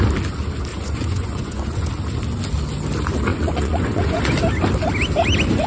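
Several guinea pigs munching fresh grass: quick, crunchy chewing and the rustle of blades being pulled. From about halfway in there is a run of short rising squeaks.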